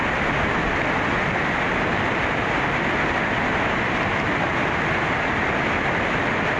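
Light rain falling on a creek's surface: a steady, even hiss.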